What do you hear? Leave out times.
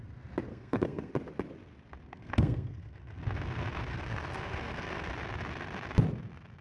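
Fireworks display.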